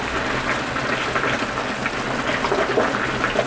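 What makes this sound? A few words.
frying food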